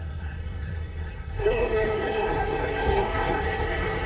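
CSX GP38-3 diesel locomotive's air horn sounding one long, steady blast, starting about one and a half seconds in, as the train approaches a grade crossing.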